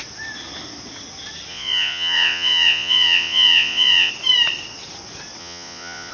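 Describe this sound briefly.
Displaying male red birds-of-paradise calling.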